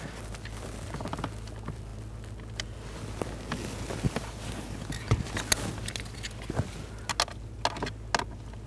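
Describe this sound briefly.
Phillips screwdriver tightening the blend door actuator's mounting screws into its plastic housing.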